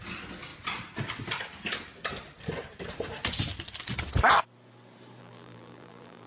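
A dog barking in a quick, irregular series of short barks, the loudest near the end. From about four and a half seconds in there is only a low, steady room hum.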